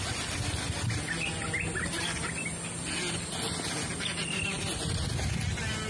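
Wild birds chirping and calling, in short notes and a few brief gliding calls, over a steady outdoor background with a faint high, steady whine. A few low thumps from handling or wind on the microphone.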